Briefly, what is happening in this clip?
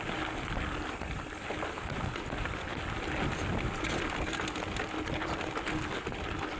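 Mountain bike rolling down a dirt and gravel trail: a steady crunch of knobby tyres on loose ground, with scattered clicks and knocks as the bike rattles over bumps.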